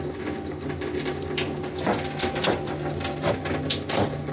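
Four sharp, irregular knocks of kitchen work on a counter or cutting board over a steady low hum, the loudest about two seconds in and about four seconds in.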